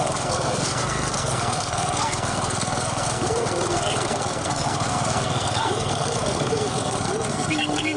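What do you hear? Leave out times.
Steady engine drone from motor vehicles running alongside racing bullock carts.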